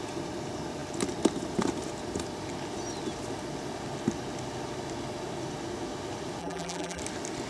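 A few short, irregular clicks and knocks from handling a fishing rod and spinning reel, clustered in the first half, over a steady background hiss.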